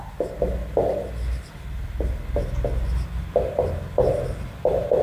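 Felt-tip marker squeaking on a whiteboard as a word is written: a run of short strokes in small clusters, starting about half a second in.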